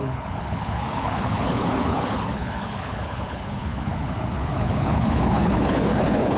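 Rushing noise of a passing vehicle, building slowly to a peak about six seconds in and easing off near the end.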